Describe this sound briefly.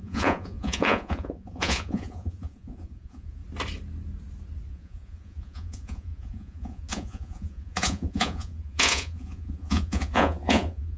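Small screws and RC truck parts being handled and set down on a wooden workbench while the truck's shocks are taken off.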